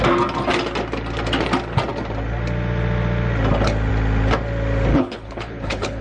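Compact excavator's diesel engine running under varying hydraulic load, its pitch shifting several times as the arm works, with roots and branches cracking and rocks knocking as the bucket and thumb tear out brush.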